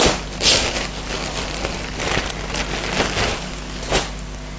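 Plastic packaging crinkling and rustling in short bursts as clothes are handled and pulled out of it, loudest just under a second in, with a few fainter rustles later.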